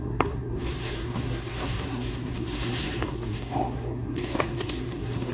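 Tissue paper rustling and crinkling as it is handled and pulled out of a box, a continuous papery rustle throughout.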